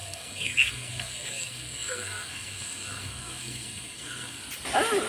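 Outdoor wildlife calling: a high insect buzz repeating in short pulses, a few short chirps and croaks, and a louder pitched call near the end.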